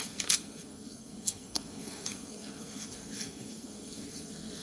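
Nitrile-gloved hands handling a new NOx sensor and its fabric heat-shield sleeve: a few sharp clicks and rustles in the first two seconds, then quieter handling over a low steady hum.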